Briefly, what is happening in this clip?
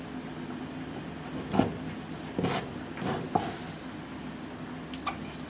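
Irregular knocks and clacks of a kitchen knife and cut bracken fern stems on a wooden cutting board and against a plastic tub.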